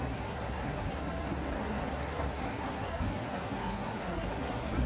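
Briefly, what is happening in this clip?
Swollen, fast-flowing river water rushing under a concrete bridge: a loud, steady noise.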